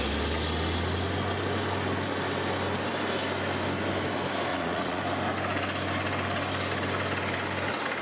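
Truck-mounted borewell drilling rig running steadily, with a constant low engine hum under a dense mechanical noise. The engine note steps up about half a second in.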